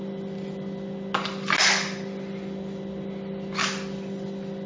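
Sharp clicks of a handgun being handled in both hands just after the draw: a faint click about a second in, a loud one just after, and another near four seconds, over a steady low hum.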